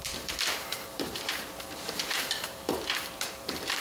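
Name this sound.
hand taps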